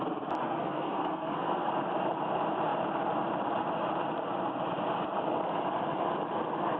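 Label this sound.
helicopter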